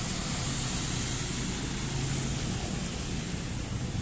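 A low steady engine hum, as of a car idling, under a constant rushing noise with no distinct events.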